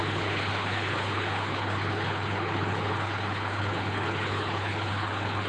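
Fish curry simmering in a wok on a portable stove: a steady low hiss with a constant low hum underneath.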